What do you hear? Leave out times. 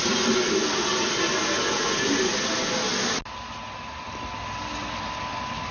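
Garden hose spray nozzle jetting water into an empty stainless steel brew kettle, a loud steady rushing splash.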